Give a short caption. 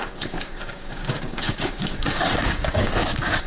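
Knife blade cutting through packing tape and cardboard on a shipping box: a quick, irregular run of scratchy clicks and crackles as the tape is slit.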